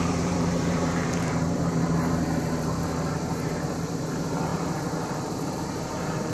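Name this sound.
insects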